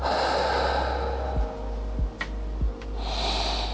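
A person breathing deeply while holding a seated forward-fold stretch: two long, soft breaths, one at the start and another near the end, with a few faint low knocks in between.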